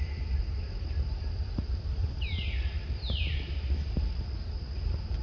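Four short, high animal calls, each sliding downward in pitch: one near the start and three close together around the middle, the last two harsher. A steady low rumble and a steady high hum run underneath.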